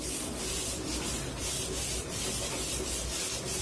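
Handheld whiteboard eraser wiping back and forth across a whiteboard: a faint, rhythmic hiss of rubbing strokes, about three a second.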